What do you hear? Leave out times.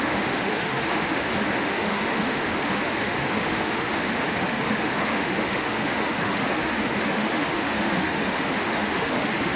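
Mountain valley stream running over rocks: a steady, even rush of flowing and splashing water.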